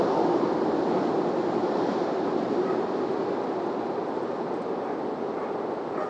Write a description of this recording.
Recording from outside pet care facility next door to the Chicago Artists Coalition where my studio was located.